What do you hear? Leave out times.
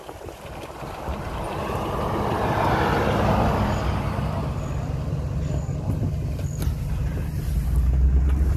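Pickup truck heard from inside the cab as it drives slowly.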